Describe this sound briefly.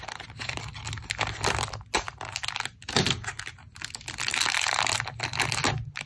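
Thin clear plastic packaging crinkling and tearing as it is worked open by hand and with a craft knife.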